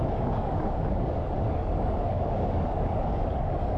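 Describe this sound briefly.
Steady wind and road noise of a car driving along, picked up by a camera mounted on the hood.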